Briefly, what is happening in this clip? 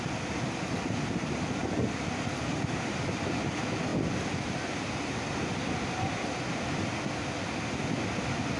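Floodwater pouring through a dam's open spillway crest gates, about ten gates open at once: a steady, heavy rush of falling water and spray.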